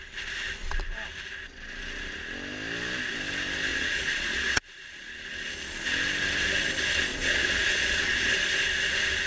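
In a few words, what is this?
dirt bike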